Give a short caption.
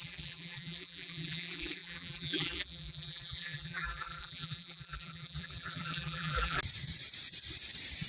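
A small bird repeating short, high-pitched trilling calls.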